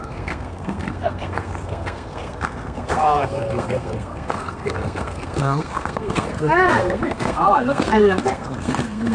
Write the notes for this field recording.
The Drive Moor Crescent Moor Road South Rectory Road, The stillness of winter allotments, cold, wet, shades of brown, Passer-by chatter